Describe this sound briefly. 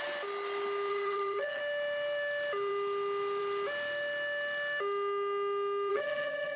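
Railway level-crossing warning alarm sounding a repeating two-tone signal, a low note and a higher note alternating, over the noise of a passing train.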